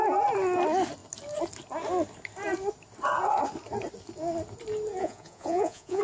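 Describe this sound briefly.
Newborn Labradoodle puppies squeaking and crying: a string of short, wavering high-pitched cries.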